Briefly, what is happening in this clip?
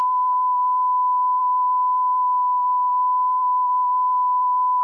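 Continuous 1 kHz sine-wave test tone, one steady pitch at constant level, with no break. It is the reference line-up tone that goes with a television test card.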